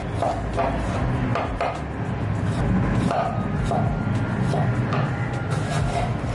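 Knife roughly chopping an onion on a cutting board, with uneven strokes about one or two a second.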